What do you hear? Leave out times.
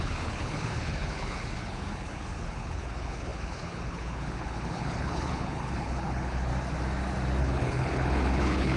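Road traffic passing on wet asphalt: cars and motorbikes going by, with tyre hiss over a low engine rumble.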